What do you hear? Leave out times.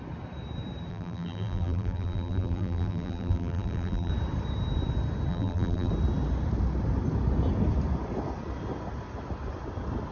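Riding on a motorcycle along a highway: a steady low rush of wind, engine and road noise.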